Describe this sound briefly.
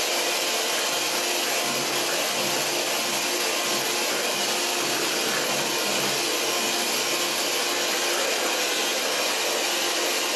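Electric stand mixer running steadily, its beaters whipping fresh cream and sugar to a foam: an even motor whir with a steady hum.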